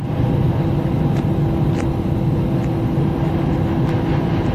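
Airbus A320 cabin noise as the airliner rolls along a wet runway: a steady low rumble of jet engines and wheels with a steady hum above it and a few faint ticks. It cuts in just after the start.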